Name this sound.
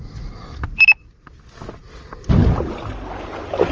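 water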